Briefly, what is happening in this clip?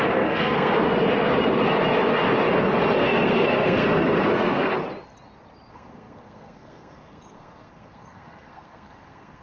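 Airbus ACJ319 jet engines at climb-out power: a loud steady engine roar with a faint high whine falling slightly.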